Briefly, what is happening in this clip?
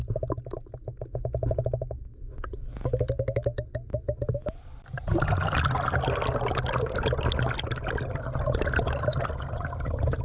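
Water sloshing and bubbling around a camera held under the surface of a pool.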